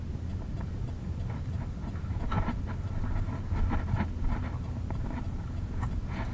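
Footsteps crunching irregularly on a gritty floor, starting a couple of seconds in, over a steady low rumble.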